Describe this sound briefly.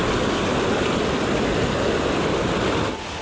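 Mountain creek water rushing steadily.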